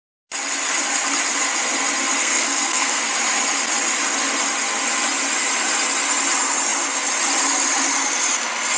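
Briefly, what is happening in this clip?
A centre lathe running with its chuck and workpiece spinning.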